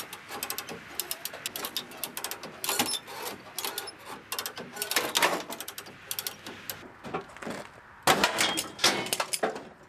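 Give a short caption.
Hand come-along ratcheting in irregular runs of sharp clicks as it pulls a crushed radiator core support forward.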